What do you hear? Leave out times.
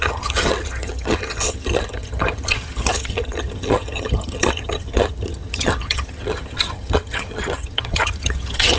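Close-miked eating: crunchy bites and chewing.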